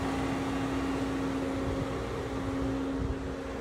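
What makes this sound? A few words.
crane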